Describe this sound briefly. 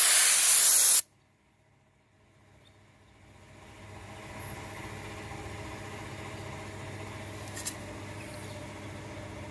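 Soda blaster gun spraying bicarbonate soda with compressed air.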